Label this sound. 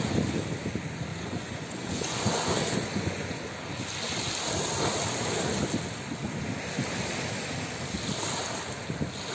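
sea waves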